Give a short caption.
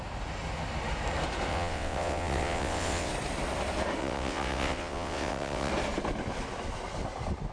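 A Class 47 diesel locomotive's Sulzer V12 engine drones as it approaches and passes close by, with its wheels clattering over the rail joints.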